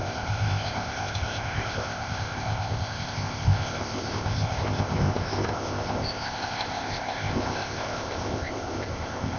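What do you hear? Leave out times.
Heavy construction machine's diesel engine running steadily, with a constant low hum under an even mechanical noise.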